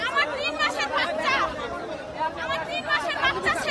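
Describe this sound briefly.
Speech only: a woman talking loudly and without pause, with other voices chattering around her.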